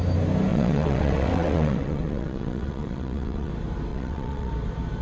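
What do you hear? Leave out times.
Trident double-decker bus heard from the lower deck while driving: a steady low engine and road rumble, with the engine note rising and falling through gear changes.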